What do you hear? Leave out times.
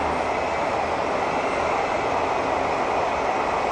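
Thomson-East Coast Line MRT train running, heard from inside the carriage.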